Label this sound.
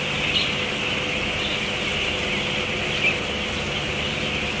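chicks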